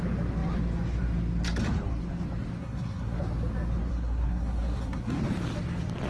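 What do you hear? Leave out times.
TTC subway car running between stations: a steady low rumble and rattle from the train, with a few sharp clicks.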